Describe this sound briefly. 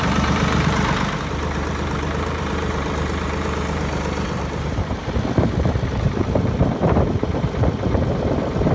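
Farm tractor engine running, loud and steady, just after being started, as the tractor moves off.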